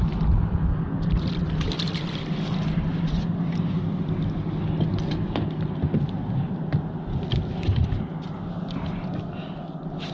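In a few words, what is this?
motor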